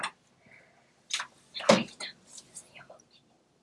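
Children whispering to each other in a few short, hushed bursts, the loudest about two seconds in.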